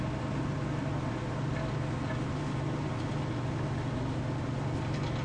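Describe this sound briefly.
Comfort Zone CZ121KM 12-inch table fan running steadily: a constant low motor hum under an even rush of air from the blades.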